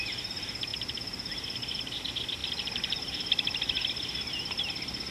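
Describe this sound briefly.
Birds calling over a steady high insect whine.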